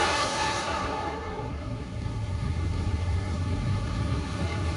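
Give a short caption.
KAI CC 206 diesel-electric locomotive hauling passenger coaches, its engine giving a steady low rumble.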